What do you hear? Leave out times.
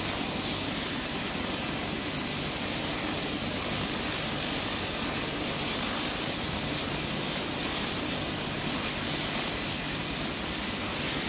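An AH-1W Super Cobra helicopter idling on the ground with its rotors turning: a steady turbine whine and rush from its twin turboshaft engines.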